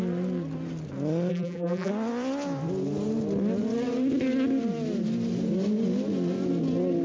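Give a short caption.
Škoda Fabia MK1 STC-1600 rallycross car racing hard, its 1.6-litre engine revving up and falling back again and again through gear changes and corners.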